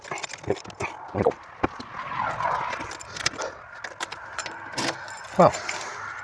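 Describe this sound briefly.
A bunch of keys on a keyring jangling and clicking against a door lock as a key is worked in it, with a string of sharp clicks.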